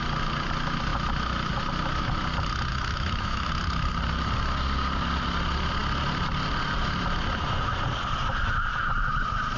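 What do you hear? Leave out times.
A 14 hp rental kart engine running continuously under load through the race, its note brightening and easing a little several times.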